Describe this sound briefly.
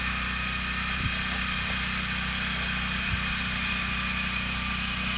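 A steady mechanical hum with a fainter high whine above it, unchanging throughout.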